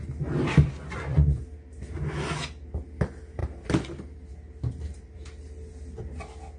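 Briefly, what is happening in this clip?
Cordless drill boring a starter hole through a cabinet shelf for a jigsaw blade.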